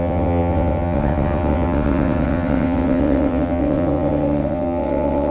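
Motorcycle engine heard from the rider's seat, pulling under throttle, its pitch rising slowly and steadily, then dropping sharply about five seconds in as the revs fall.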